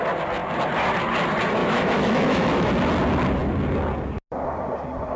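Jet fighter's engine roar as it flies past, swelling to its loudest in the middle and then easing. A sudden brief dropout near the end, then the roar carries on.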